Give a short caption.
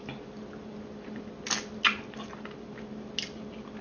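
A person chewing and biting into buffalo chicken wings, with scattered sharp wet mouth clicks and smacks. A faint steady hum runs underneath.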